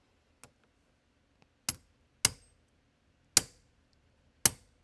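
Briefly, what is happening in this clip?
Steel parts of an MG08 Maxim gun lock clicking and snapping as the lock is worked by hand.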